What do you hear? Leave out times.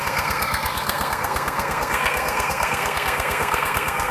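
Walking tractor's Kubota RT120 single-cylinder diesel engine running steadily under load with an even, fast pulse of firing strokes as it works through paddy mud.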